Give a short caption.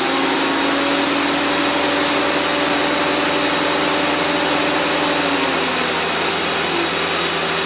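A Makita thickness planer and a Makita circular saw running together at full speed, a steady loud motor and blade whine.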